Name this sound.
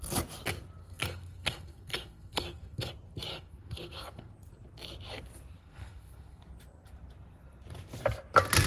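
knife chopping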